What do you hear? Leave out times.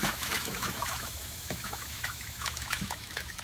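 Kuvasz puppies splashing, sloshing and lapping water in a plastic kiddie pool.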